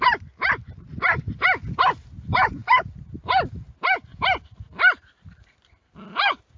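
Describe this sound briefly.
Puppy barking at a snake.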